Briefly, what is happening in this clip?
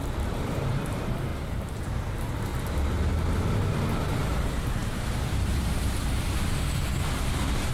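Rain pattering on an umbrella: a steady hiss with many sharp drop clicks over a low city rumble.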